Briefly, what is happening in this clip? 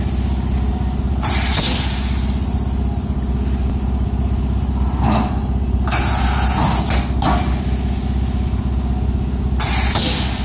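Ajax double topper garment press being cycled.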